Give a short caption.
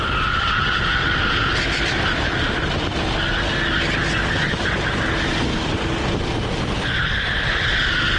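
Onboard sound of a rental kart's Honda GX390 single-cylinder four-stroke engine running at racing speed, with heavy wind rumble on the microphone.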